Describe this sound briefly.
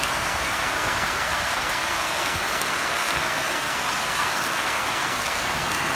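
Heavy rain falling steadily, a dense even hiss of drops.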